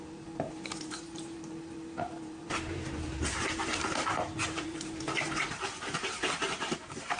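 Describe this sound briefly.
A utensil stirring a thick, wet flour-and-chilli-paste batter in a plastic bowl.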